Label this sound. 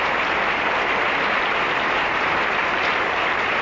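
audience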